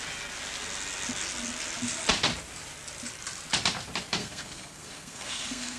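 Steady hiss of an old videotape soundtrack with sharp crackling clicks, one cluster a little before the middle and another just after it, and a brief low hum near the end.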